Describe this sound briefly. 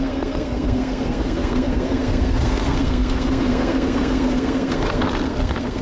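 Mountain bike rolling down a dirt trail: tyre noise with rattles and clicks over the ground and a steady low hum.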